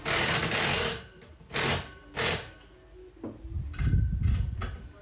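Cordless impact driver driving a screw into a metal basketball pole in short runs: one run of about a second near the start, two brief ones soon after, and another brief one near the end.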